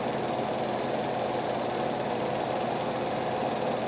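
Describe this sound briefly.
Two washer-dryers, a Hotpoint WD440P and a Hoover Nextra, running side by side with a steady mechanical hum that holds an even pitch and level, with no rise or fall in speed.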